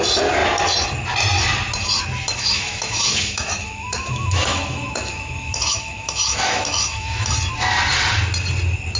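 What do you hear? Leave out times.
A wire whisk scraping thick batter out of a steel mixing bowl into an aluminium pressure-cooker pot, with irregular scrapes and light metal clinks against the bowl's rim.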